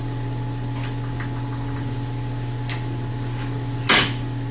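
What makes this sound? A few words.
hand tools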